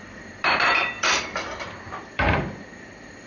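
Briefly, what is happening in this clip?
Kitchen utensils, pots and dishes being handled on a counter and stovetop: a string of separate clinks and knocks.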